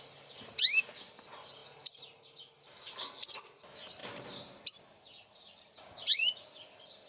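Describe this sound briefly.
Female canary's mating call.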